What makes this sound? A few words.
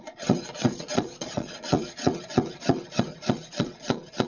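scraping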